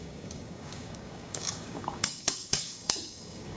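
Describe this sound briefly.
Wrench and stainless steel tubing fittings on a pneumatic chemical injection pump clinking and knocking as the tubing is loosened and taken off. The sharp metal clicks come in scattered ones and twos.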